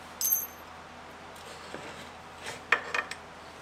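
Stainless steel bolt and washers clinking as they are handled and fitted into a mounting bracket: a short ringing clink about half a second in, then a few sharp metal clicks near three seconds.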